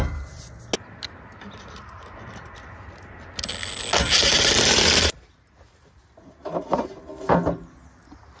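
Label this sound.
impact driver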